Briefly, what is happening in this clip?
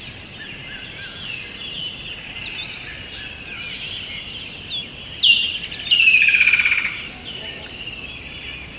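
Songbirds singing.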